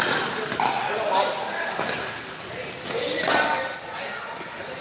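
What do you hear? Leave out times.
Pickleball paddles hitting a hard plastic ball in a rally, with the ball bouncing on the court.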